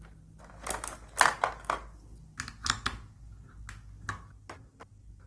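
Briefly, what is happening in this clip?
PBT keycaps being pressed onto Gateron Milky Brown switches on a mechanical keyboard, one by one: a string of irregular sharp plastic clicks and taps.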